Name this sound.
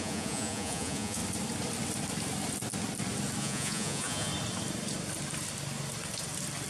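engine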